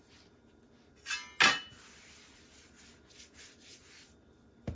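Hands working dough on a floured silicone pastry mat: a short metallic clink and a sharp knock about one and a half seconds in as the metal bench scraper is moved, then a soft rubbing as flour is spread across the mat, and a dull thump near the end.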